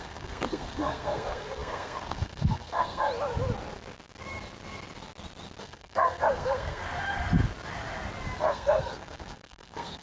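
Roosters crowing faintly several times, with a dog barking now and then. A single sharp click about half a second in.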